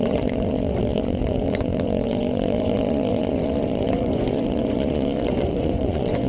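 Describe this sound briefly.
Dirt bike engine running under load at fairly steady revs while riding a sandy desert trail, with only small rises and dips in pitch.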